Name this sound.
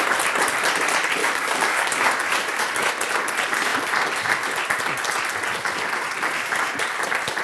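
audience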